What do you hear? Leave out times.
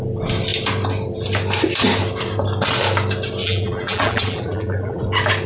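Knife blade prying fresh coconut meat away from the hard coconut shell.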